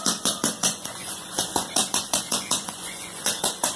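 Sharp plastic clicks from a clear tube chick feeder full of quail feed as it is handled, coming in three quick runs of about five or six a second, the last run short.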